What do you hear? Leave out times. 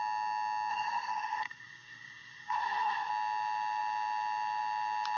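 Emergency Alert System attention signal, the steady two-tone alarm of about 853 and 960 Hz, playing through a La Crosse alert radio's small speaker during a Required Monthly Test.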